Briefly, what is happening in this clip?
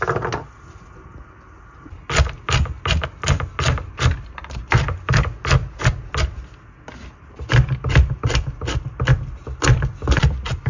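A chef's knife chopping on a wooden cutting board.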